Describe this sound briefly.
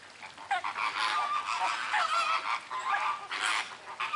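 A large flock of flamingos calling, many nasal honking calls overlapping, with swells of splashing and wing-flapping as birds run across the water to take off.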